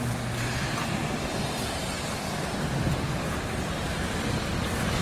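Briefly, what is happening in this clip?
Steady outdoor background noise: a low rumble with an even hiss, with no single event standing out.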